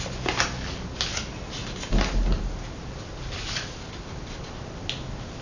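Sheet of origami paper being folded by hand: scattered soft crinkles and rustles as the paper is bent over and aligned, with a dull low thump about two seconds in.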